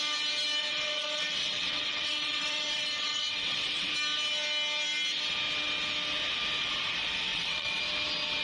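Ten-head CNC mortise milling machine cutting into wooden rails. The spindles keep up a steady whine over the hiss of the cutters chipping wood.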